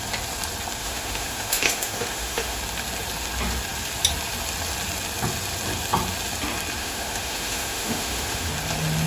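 Rinsed rice in a pot sizzling faintly on a gas burner as its leftover rinse water cooks off, with a few light clicks.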